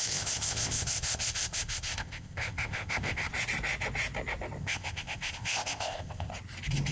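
Marker scribbling back and forth on paper, colouring in a square: a faint, quick run of even, scratchy strokes.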